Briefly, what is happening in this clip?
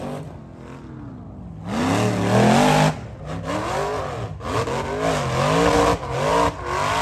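Rock bouncer buggy engines revving hard in repeated throttle bursts, the pitch climbing and falling with each blip.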